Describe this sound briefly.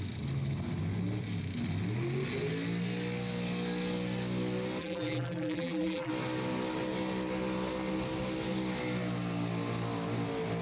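Pro Street 4x4 pulling truck's engine revving up and holding high rpm at full throttle as it drags the pulling sled, the pitch wavering a little.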